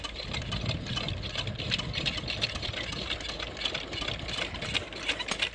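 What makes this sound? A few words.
diesel engine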